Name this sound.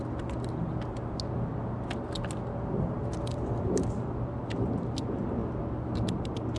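bird pecking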